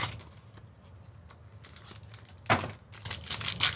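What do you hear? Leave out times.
Trading-card packs being ripped open, their wrappers tearing and crinkling.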